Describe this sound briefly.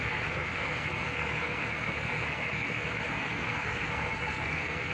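Large sawmill band saw running steadily as its blade rips a mahogany slab lengthwise. The sound is an even, unbroken machine noise with a high whine and a faint steady hum beneath it.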